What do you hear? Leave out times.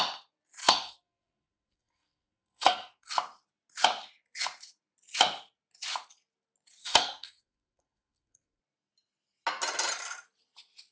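Kitchen knife dicing a peeled apple on a wooden chopping board.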